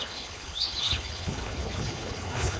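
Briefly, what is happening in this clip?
Ducklings peeping from under a brooding Muscovy duck hen.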